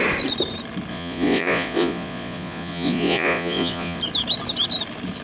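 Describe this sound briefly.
Knife chopping on a cutting board.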